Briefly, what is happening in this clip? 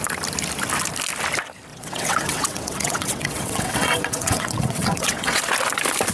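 Water sloshing and trickling close to the microphone, with irregular knocks and a few brief dropouts.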